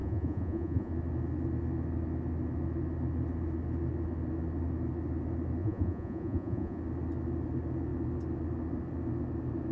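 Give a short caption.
Steady cabin drone of an airliner climbing after takeoff: engine and airflow noise, deepest and strongest at the low end, with a faint steady high tone running through it.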